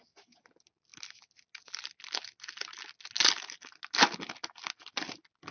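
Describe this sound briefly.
Trading card box and foil card packs being handled: irregular crinkling, rustling and tearing.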